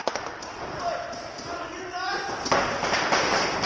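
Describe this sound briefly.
Paintball scrimmage: indistinct shouting from players across the field, mixed with thuds and pops of impacts and marker fire.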